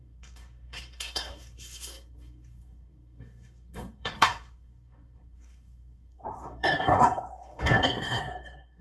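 Kitchenware being handled: small taps and clinks of a measuring spoon and spice jar against a glass mixing bowl, a sharp knock about four and a half seconds in, then a louder clatter of dishes with ringing clinks about six and a half seconds in as a bowl is picked up.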